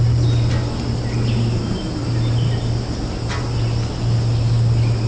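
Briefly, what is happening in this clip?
Insects chirring steadily in two high-pitched bands.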